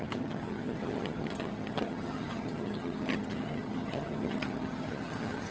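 Steady low mechanical hum with a few brief faint clicks over it.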